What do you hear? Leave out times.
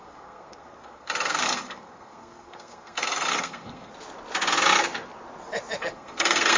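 A few sharp knocks.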